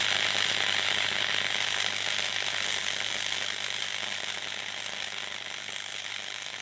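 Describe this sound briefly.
Parkside PFDS 120 A2 flux-core wire welder running a continuous bead.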